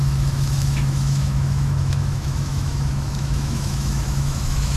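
Fish sizzling on a grill with faint crackles, over a steady low hum.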